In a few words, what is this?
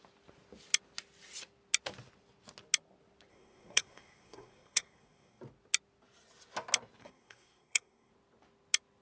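clock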